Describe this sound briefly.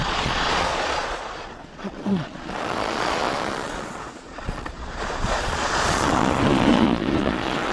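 Alpine skis (Salomon S/Force) carving turns on firm, chopped-up piste snow.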